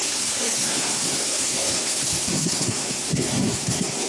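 Outdoor background hiss with light crackling and rustling, a few faint short voice-like calls, and a cluster of soft knocks and handling noise in the second half.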